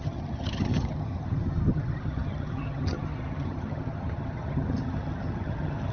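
Low, uneven outdoor rumble with a few soft knocks and clicks about a half, one and a half and two and a half seconds in, from a wooden chip fork being worked in a tray of chips and the camera being handled.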